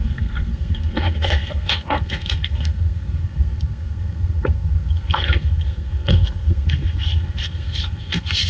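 Plastic water bottle and containers handled on a tabletop: a cluster of sharp clicks and taps, a short trickle of water poured into a glass jar, and a single heavier knock about five and a half seconds in as a container is set down, then more clicks and rustle as a plastic salt tub is picked up.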